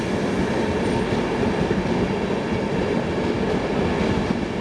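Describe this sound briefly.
InterCity 225 electric express, Mk4 coaches, passing through a station platform at speed.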